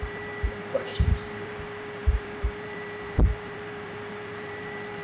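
A steady hum made of two held tones over hiss, with soft low thumps at irregular intervals, the loudest about three seconds in.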